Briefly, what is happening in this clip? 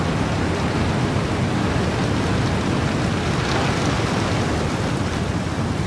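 Steady rain mixed with ocean surf and wind, an even, dense rush heavy in the low end.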